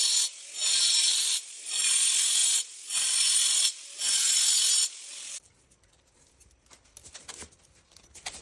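Makita angle grinder cutting slots into a concrete screed in about five short passes of a second or so each, running at full speed with short breaks in between, then stopping about five seconds in. After that there are only scattered light clicks and taps as metal repair staples are handled and laid into the slots.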